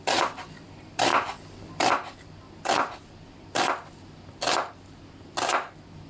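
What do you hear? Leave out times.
Kitchen knife slicing a halved onion on a wooden cutting board.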